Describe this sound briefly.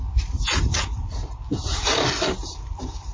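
Green adhesive tape pulled off its roll in several short tearing rips and pressed down onto a cardboard box.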